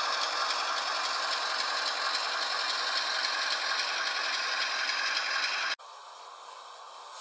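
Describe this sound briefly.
HO scale model diesel locomotive running along the track, a steady mechanical rattle of its motor, gears and wheels on the rails.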